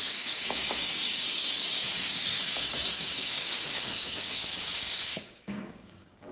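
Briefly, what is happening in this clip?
Compressed-air blow gun hissing steadily as sanding dust is blown off a sanded car hood.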